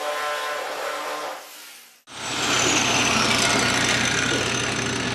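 Angle grinder with a stainless steel shrinking disc spinning against a bare steel body panel, heating the high spot, then stopping about one and a half seconds in. After a short break comes a loud hiss with a whistle falling in pitch: a wet quench rag pressed on the hot metal, steam sizzling off as the spot is quenched to shrink the metal.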